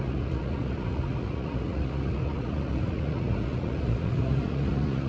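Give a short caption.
Shinkansen pulling away and accelerating, heard from inside the car: a steady running rumble with a motor whine that climbs slowly in pitch as speed builds.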